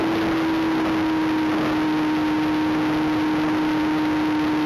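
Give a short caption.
Radio-controlled model Me 163 Komet in flight, heard from a camera on board.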